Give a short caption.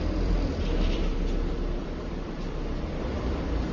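Engine of a Scania Citywide articulated city bus heard from the rear seats, running with a steady pulsing low rumble.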